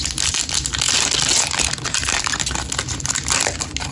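Foil wrapper of a Panini Donruss basketball card pack being torn open and crinkled by hand: a dense run of crackles, loudest a second or two in.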